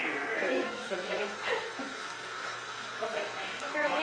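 Newborn baby crying in wails, loud at first, weaker in the middle and rising again near the end.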